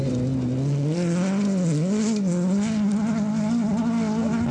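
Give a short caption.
Renault Clio rally car's engine working hard on gravel.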